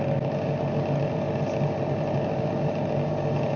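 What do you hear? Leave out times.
Spray paint hissing out in many short bursts over a steady low hum.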